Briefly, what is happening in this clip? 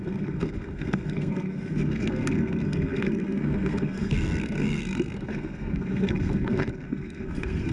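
Off-road vehicle engine running steadily under way over a rough dirt track, with many short knocks and rattles from the bumpy ground.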